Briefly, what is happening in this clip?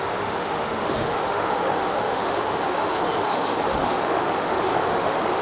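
Outdoor nature ambience.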